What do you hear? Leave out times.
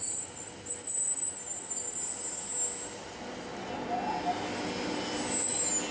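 X'Trapolis electric train coming into the platform, its traction motors whining in several tones that fall in pitch as it slows, over wheel and rail noise that grows louder.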